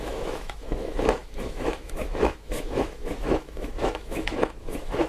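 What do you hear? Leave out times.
Shaved ice coated in matcha powder being bitten and chewed, a dense, continuous run of crisp crunches.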